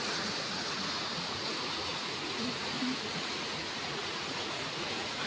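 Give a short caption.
Fast mountain stream rushing over rocks: a steady, even roar of whitewater.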